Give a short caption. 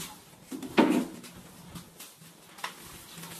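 Interior door slab knocking as it is set into its frame and shifted by hand.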